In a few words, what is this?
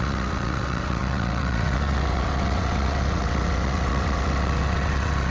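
generator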